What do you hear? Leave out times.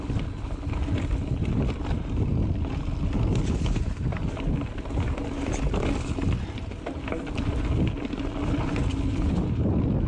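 Mountain bike ridden over a bumpy dirt trail: wind rushing over the microphone and tyres rumbling, with frequent short knocks and rattles from the bike over the bumps.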